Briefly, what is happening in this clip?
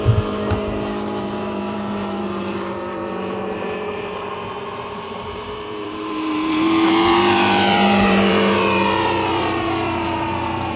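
Two O.S. FR7-420 seven-cylinder four-stroke glow radial engines running in model aircraft flying overhead, their notes drifting up and down in pitch as the planes move about.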